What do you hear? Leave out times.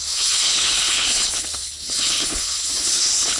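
Snake hissing.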